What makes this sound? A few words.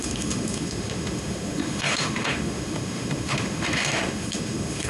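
pencil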